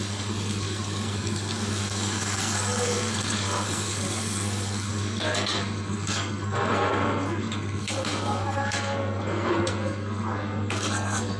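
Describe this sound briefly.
Metal spatula scraping and clicking against a metal kadai as a frying onion-tomato masala is stirred.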